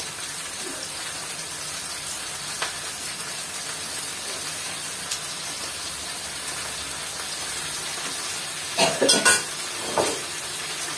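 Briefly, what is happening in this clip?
Eggplant, zucchini and peppers frying in oil in a pan, a steady sizzle.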